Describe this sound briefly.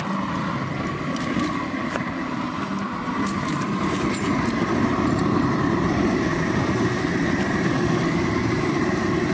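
Gas jet burner firing steadily under a cooking pot.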